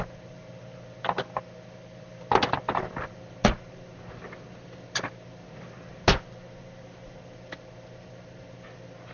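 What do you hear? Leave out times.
Pans and utensils clattering on a stovetop.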